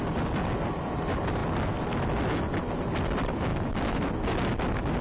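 Strong wind buffeting the microphone on an open pontoon boat: a loud, steady rumble with no break.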